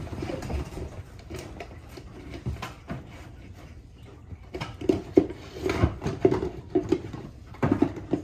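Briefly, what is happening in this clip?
Great Pyrenees puppy licking and gnawing at a plastic peanut butter jar.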